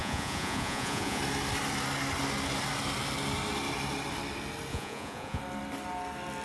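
Snowmobile engines running through deep powder snow, a steady engine drone over a hiss of noise, with an engine note climbing in pitch about four and a half seconds in.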